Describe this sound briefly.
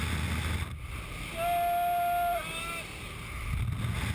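Light aircraft engine and slipstream noise through the open jump door, steady and loud.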